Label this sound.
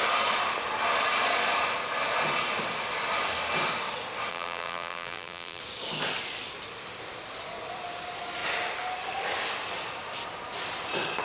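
aerosol spray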